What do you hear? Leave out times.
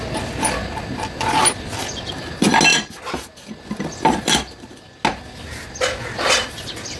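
Pieces of thin cut steel sheet clinking and clattering as they are handled and laid down on a worktable, with a ferrite ring magnet from an old speaker set down among them.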